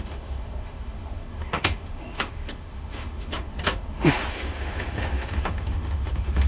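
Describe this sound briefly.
Scattered clicks, knocks and scrapes from handling a VHS video recorder's opened metal chassis while parts are refitted with a screwdriver.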